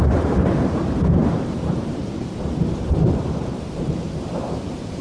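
Low rumbling noise with a few irregular deep thuds, slowly fading away.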